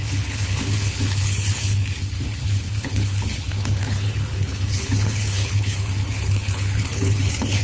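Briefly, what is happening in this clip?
Green beans, rice vermicelli and tofu sizzling steadily in a nonstick frying pan while a wooden spatula stirs and scrapes through them, with a few faint ticks of the spatula against the pan. A steady low hum runs underneath.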